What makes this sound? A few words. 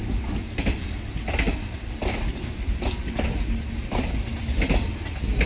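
train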